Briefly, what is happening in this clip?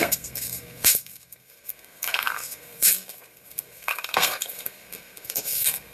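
Small pieces of sorghum-pith craft stick being handled and set down on paper: soft rustling with a few sharp clicks.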